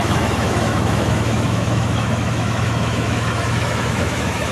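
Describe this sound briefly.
M.S. 985 combine harvester running steadily as it cuts wheat, its engine and threshing machinery making a continuous drone.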